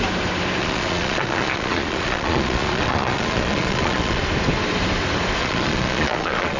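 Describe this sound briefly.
Hitachi hydraulic excavator's diesel engine running steadily as it digs.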